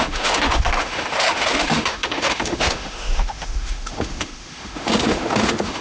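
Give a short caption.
Irregular knocks, clicks and rustling of fishing tackle and bags being handled, with gravel crunching underfoot.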